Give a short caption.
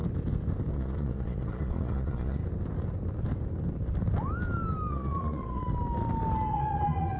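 Wind rush and engine rumble from a vehicle travelling at speed.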